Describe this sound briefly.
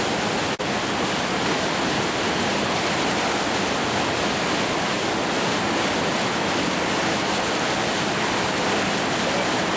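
Whitewater rapids rushing, a loud, steady wash of churning river water.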